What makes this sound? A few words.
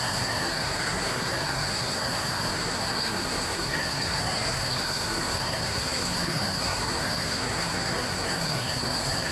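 insect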